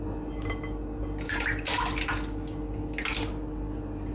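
Chunks of cow skin (kpomo) dropping into a pot of water, splashing in two short bursts, about one and a half and three seconds in.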